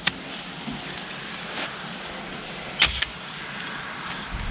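A pistol fitted with a Zulisy Owl red dot sight is dropped onto grass and lands with a single sharp impact about three seconds in. This is a drop test of the optic.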